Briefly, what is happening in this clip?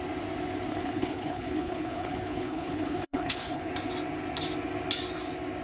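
Sauce poured into a hot stainless steel wok.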